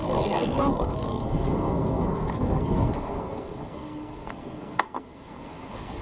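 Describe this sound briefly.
Wind buffeting a body-worn camera's microphone.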